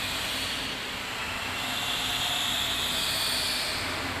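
Steady hiss of room noise with a faint low hum.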